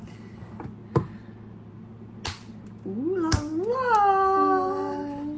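A metal paint can's lid being pried open, with two sharp clicks in the first half. From about halfway, a voice hums a rising note and then holds it, going up again near the end.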